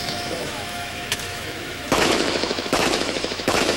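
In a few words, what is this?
pistol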